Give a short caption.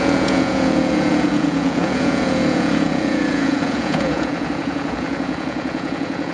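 Motorcycle engine heard from the saddle.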